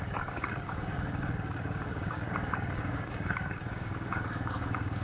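Steady low rumble of a small vehicle moving along a path, with scattered light clicks and rattles.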